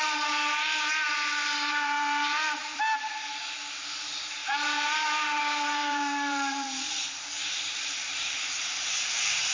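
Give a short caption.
Shay geared steam locomotive's whistle blowing a long blast.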